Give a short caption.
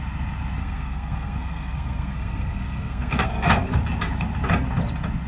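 Diesel engine of a heavy machine idling steadily.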